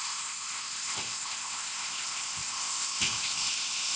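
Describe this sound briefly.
Kitchen faucet running steadily into a sink: an even hiss of water.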